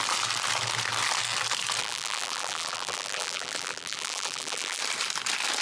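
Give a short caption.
Clear plastic packaging crinkling and rustling continuously as it is handled and pulled open and the strip of sealed bags of round diamond painting drills is taken out.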